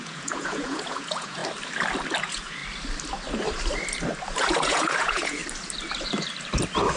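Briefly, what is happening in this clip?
Double-bladed paddle dipping and pulling through calm water beside a packraft, with irregular splashes and drips trickling off the blades.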